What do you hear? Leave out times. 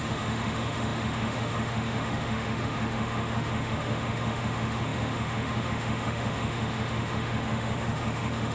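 Heavy diesel engines of an excavator and a dump truck running steadily, an even low drone with no breaks.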